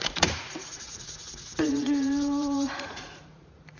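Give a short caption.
Felt-tip markers scribbling and rubbing on folded paper, with a few sharp clicks as pens are capped and set down on a wooden table.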